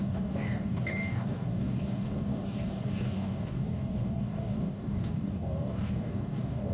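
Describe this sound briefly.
Electric suburban train running, heard from inside the carriage: a steady low rumble of motors and wheels on the rails.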